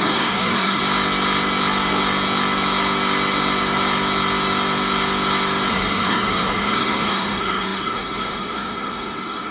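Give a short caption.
Refrigerator running.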